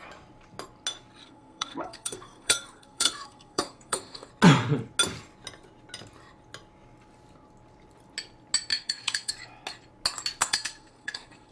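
Metal spoons and chopsticks clinking and scraping against ceramic bowls and plates while two people eat, in irregular sharp clicks with a quick run of clinks about eight and a half to ten and a half seconds in and a couple of louder knocks. A faint steady tone runs underneath.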